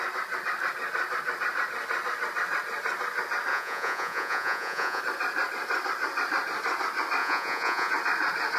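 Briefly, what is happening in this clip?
Sound decoder in a Hornby OO gauge LNER A4 model steam locomotive playing steam exhaust chuffs through its small speaker. The chuffs come as a fast, even beat and grow gradually louder.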